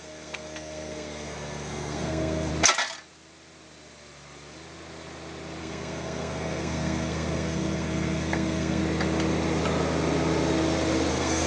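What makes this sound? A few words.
mini excavator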